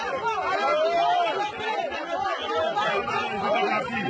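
Several people shouting and talking over one another at once, raised voices in a scuffle.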